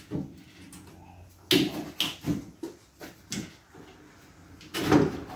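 Knocks and clunks of a radiator top support panel being shifted and pressed into place over a radiator: a run of short knocks about one and a half to three and a half seconds in, then a heavier thump near the end.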